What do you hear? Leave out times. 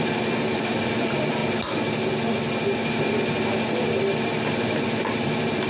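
A metal spoon and fork clicking and scraping now and then on a ceramic plate of rice, over a steady background hum.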